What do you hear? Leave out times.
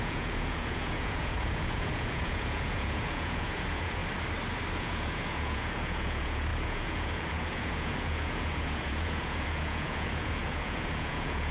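Semi truck's diesel engine running steadily close by, a loud low rumble with no change in pace.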